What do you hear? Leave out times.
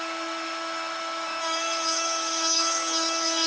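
Table-mounted trim router switching on and spinning up to a steady high whine.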